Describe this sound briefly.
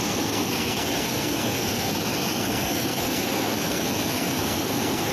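Water rushing out through an open barrage gate and churning into the river below, a steady rushing noise.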